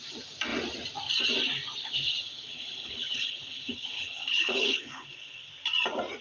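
Raw chicken pieces sizzling in hot oil in a large metal pot while a steel slotted spoon stirs them, scraping against the pot about five times over a steady frying hiss.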